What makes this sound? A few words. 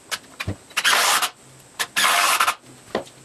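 impact driver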